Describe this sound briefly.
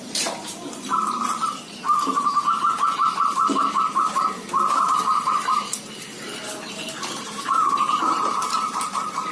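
Local (kampung) zebra doves cooing in rapid staccato trills around one pitch. A few short phrases come first.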